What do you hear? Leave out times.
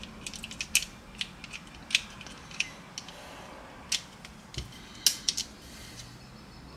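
Hi-Capa-style airsoft pistol being taken apart by hand: scattered sharp clicks and small knocks of its parts, some in quick clusters, with one duller low knock.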